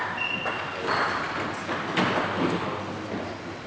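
A few sharp, echoing clicks of table tennis balls striking bats and tables.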